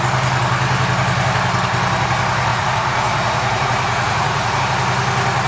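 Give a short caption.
Harley-Davidson Street Glide's V-twin engine with Vance & Hines pipes being started: after a faint hum.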